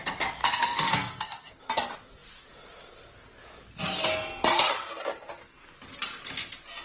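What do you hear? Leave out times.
Dishes and cutlery clattering and clinking in irregular short knocks as food is set out.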